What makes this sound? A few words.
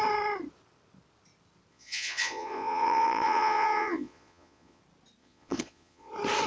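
cat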